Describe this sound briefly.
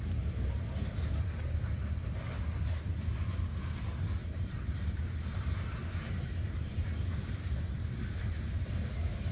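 Covered hopper cars of a freight train rolling past on street track.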